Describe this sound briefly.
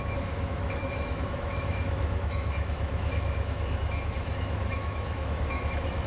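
Amtrak Siemens ACS-64 electric locomotive moving slowly through the station switches: a steady low rumble with a steady hum over it and scattered clicks from the wheels over the switch work.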